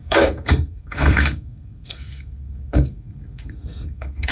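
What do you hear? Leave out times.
Irregular light clicks and knocks from a strip of staples and the plastic-bodied KOBB KBZ90 electric nailer/stapler being handled on the bench.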